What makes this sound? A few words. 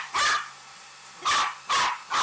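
dog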